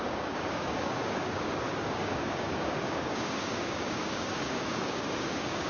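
River whitewater rapids rushing steadily. The rush gets brighter and hissier about three seconds in.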